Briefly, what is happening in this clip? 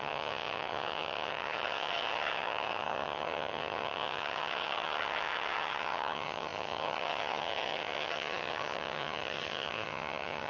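Jet airliner engines running, a loud rushing noise that swells and fades with sudden jumps in level.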